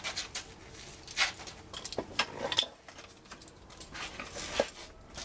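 Metal hand tools clinking and clattering as they are handled, a few sharp metallic clinks standing out among lighter clicks.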